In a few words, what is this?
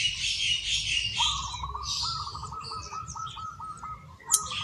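zebra dove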